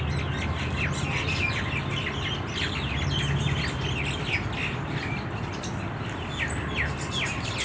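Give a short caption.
Small birds chirping and twittering busily, many short, quick notes overlapping, over a low steady background rumble.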